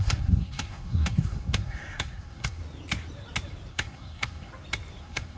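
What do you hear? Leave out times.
A wooden pestle pounding roasted peanuts in a stone mortar, crushing them coarse.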